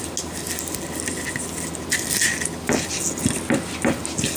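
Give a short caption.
Raw chicken thigh pieces being squished and turned by hand in a soy sauce marinade on a ceramic plate.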